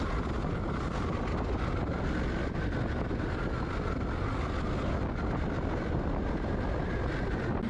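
Steady road noise from a moving vehicle, with wind rumbling on the microphone and a faint whine that drifts slightly up and down in pitch.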